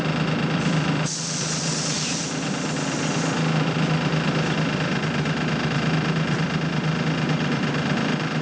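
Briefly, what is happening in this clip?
Volvo B10BLE bus's rear-mounted six-cylinder diesel engine heard from inside the saloon, running steadily on a low note.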